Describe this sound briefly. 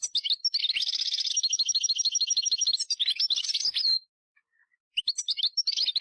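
European goldfinch singing: two phrases of rapid twittering trills.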